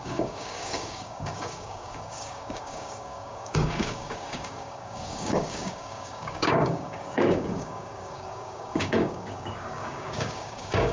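Kitchen knife knocking on a plastic cutting board while slicing a yellowtail fillet into sashimi: about eight sharp knocks and clacks, the first about three seconds in, with three in quick succession near the end.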